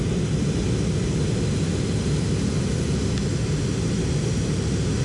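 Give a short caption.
Steady cabin noise of a McDonnell Douglas MD-88 airliner in flight, heard from a window seat over the wing: a dense, loud, low rumble of its rear-mounted JT8D turbofan engines and airflow.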